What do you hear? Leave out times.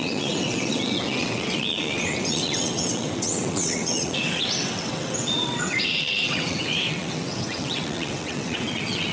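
Several songbirds singing at once, with many short overlapping chirps and trills throughout, over steady low background noise.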